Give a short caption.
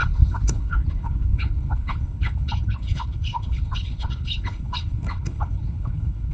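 Chukar partridges calling: a continuous stream of rapid, faint clucking notes.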